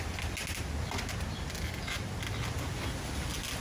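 Puppies pawing at and nosing a plastic tray mat, making scattered light clicks and taps. There is a quick cluster in the first second, a single knock just after, and a few more near the end.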